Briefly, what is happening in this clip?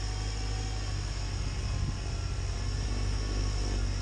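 A Kubota B2601 compact tractor's three-cylinder diesel running steadily under load while its front-mounted mid-PTO snowblower churns through deep snow and blows it out the chute.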